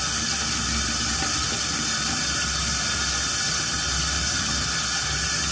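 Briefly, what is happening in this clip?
Bathroom sink tap left running: a steady stream of water into the basin.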